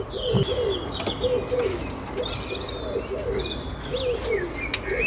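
A pigeon cooing over and over in a steady run of low, soft phrases, with small birds chirping higher up.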